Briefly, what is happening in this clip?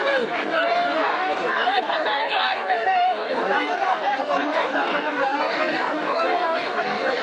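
Crowd chatter: many people's voices overlapping in a steady hubbub.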